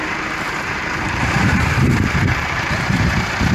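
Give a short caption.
Tractor-driven KSA straw reaper running, blowing chopped wheat straw (toori) through its delivery pipe into a trolley: a steady rushing hiss over machine and engine noise.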